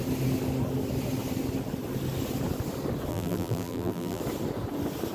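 Speedboat engine running at speed, with heavy wind noise on the microphone and water rushing and spraying past the hull.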